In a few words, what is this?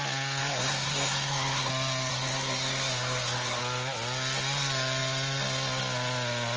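chainsaw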